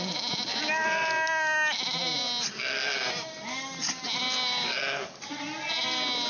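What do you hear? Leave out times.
Jacob sheep bleating over and over, one wavering call after another at several different pitches, with a few quieter gaps between runs of calls.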